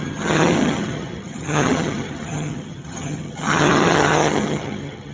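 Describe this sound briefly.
Monster truck engines revving in an indoor arena, in four surges.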